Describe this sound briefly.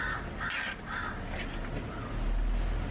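Crows cawing in a rapid series of short calls, with a few knocks and scrapes of a ladle in the pot as the curry is stirred.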